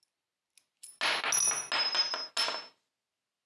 Sound effects > Objects / House appliances
rings falling
Around seven inox steel and silver rings being dropped on a wood table from low height. Variety of sounds of different sharpness and pitch.
drop, falling, metal, metallic, ring, rings, sharp, silver, steel, table